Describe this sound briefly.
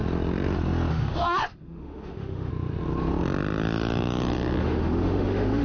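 Pit bike engine running close up under riding load, revving up and down as the throttle is worked.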